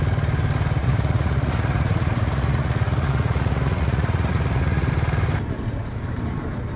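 Dirt bike engine running steadily close by; about five and a half seconds in it cuts abruptly to quieter engine noise.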